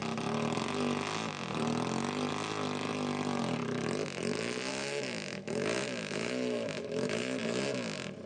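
Vintage dustbin-faired racing motorcycle's engine, just fired up, running with rapid, even firing pulses and then revved up and down in repeated throttle blips, its pitch rising and falling again and again.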